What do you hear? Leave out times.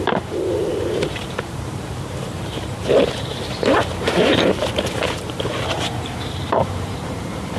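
Plastic food packaging and bags crinkling and rustling as they are handled and unpacked, with scattered clicks and knocks.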